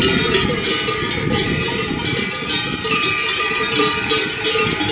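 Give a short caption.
Many cowbells on grazing cattle clanking and ringing together, a jangle of overlapping metallic tones.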